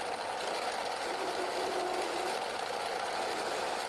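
Bernardo Profi 600 G metal lathe running under power, its chuck spinning while a grooving tool plunges into a metal workpiece to cut a thread relief groove. A loud, steady machine noise with the tool cutting and throwing chips.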